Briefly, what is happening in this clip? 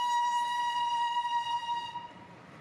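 Steam locomotive whistle giving two long blasts as the train pulls away.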